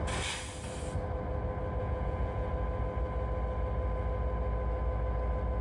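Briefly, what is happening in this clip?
Diesel locomotive engines running on a load test.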